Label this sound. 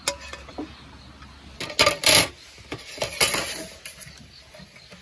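spatula and pan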